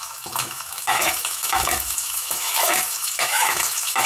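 Curry leaves sizzling and spluttering in hot oil with mustard seeds and asafoetida in a small aluminium pan, with frequent irregular crackling pops: the tempering (tadka) being made.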